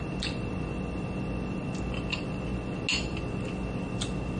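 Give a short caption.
Ice cubes clinking against a glass mason-jar mug as iced vegetable juice is sipped through a straw: scattered sharp clicks.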